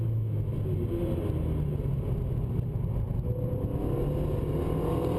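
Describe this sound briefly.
Renault Megane RS's 2.0-litre turbocharged four-cylinder engine heard from inside the cabin under hard track driving.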